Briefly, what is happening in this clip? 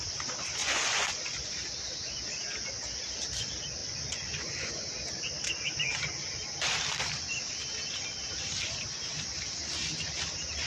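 Steady high chirring of insects.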